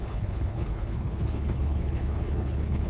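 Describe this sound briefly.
Semi truck's engine and road noise heard inside the cab at highway speed.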